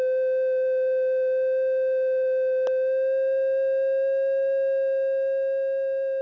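A steady test tone played back from a Tascam Porta 02 cassette machine whose motor speed is set by a PWM pitch controller. The pitch steps up slightly, from about B-flat to B above middle C (466 to 493 Hz), as the speed is raised. There is a single short click about three seconds in.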